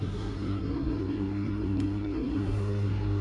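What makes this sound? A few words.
vehicle engine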